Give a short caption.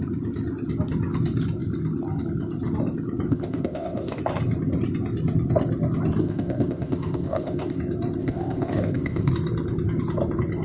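Steady low rumble with scattered light clicks.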